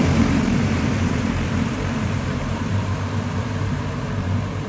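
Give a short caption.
A pack of junior go-karts racing on a dirt oval, their small engines droning.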